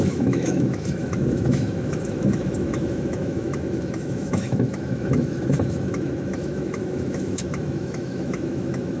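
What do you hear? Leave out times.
Car driving through city streets.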